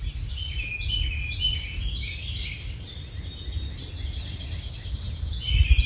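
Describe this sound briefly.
Several birds chirping and singing faintly, with short calls repeating throughout over a steady high whine.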